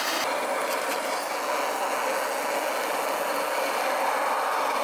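Portable gas burner hissing steadily with its flame lit, cutting off abruptly under half a second in; a much fainter steady hiss follows.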